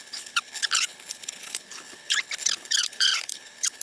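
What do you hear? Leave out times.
Rapid high-pitched squeaky chirps, each a quick falling sweep, coming in dense clusters, with a single sharp click shortly before the busiest stretch.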